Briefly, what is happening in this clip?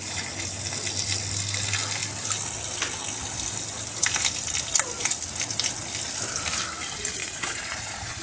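Backwash water from a sand filter gushing out of a hose onto the ground.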